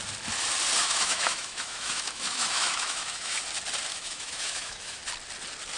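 Thin plastic carry bag crinkling and rustling unevenly as it is shaken and squeezed to empty it.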